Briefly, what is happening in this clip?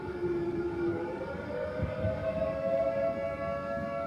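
Federal Signal 2T22 two-tone air raid siren sounding the attack signal, given the reverb of a neighbourhood by convolution with a firework's impulse response.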